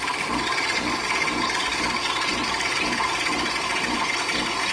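Gourmia automatic espresso machine running its milk-frothing cycle for a latte: a steady mechanical pump sound with a faint repeating rattle while frothed milk fills the mug.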